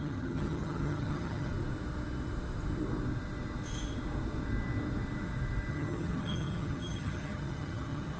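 Vibratory bowl feeder running, a steady buzz and rattle of M3 self-clinching nuts in the bowl, with a few light metallic clinks about four, six and a half and seven seconds in.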